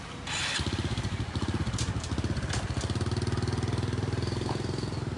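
A motorcycle engine starts running about a second in and keeps running steadily at low revs with a fast, even beat.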